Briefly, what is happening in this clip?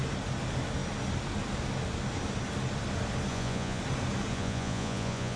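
Steady flight-deck noise of an Airbus A319-112 on approach: rushing airflow over a low steady hum.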